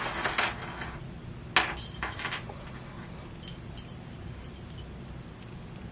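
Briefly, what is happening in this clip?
Small plastic sewing clips clicking and clattering against each other on a clip-covered strip of bias tape as it is handled.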